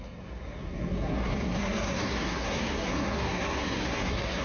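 A train going past a station platform: a loud, even rushing rumble that swells about a second in and holds.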